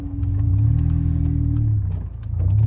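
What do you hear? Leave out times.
Ford Escort Mk6 engine and road noise heard from inside the cabin while driving.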